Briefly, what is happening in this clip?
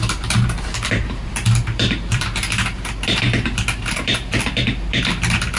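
Fast, continuous typing on a stock CMK68 mechanical keyboard with Gateron Silver Pro linear switches: a dense, irregular clatter of keystrokes.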